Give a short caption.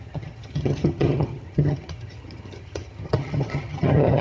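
Plastic pulsator of a Sharp top-loading washing machine being worked loose and pulled off its spindle: irregular knocks and clicks of plastic on plastic.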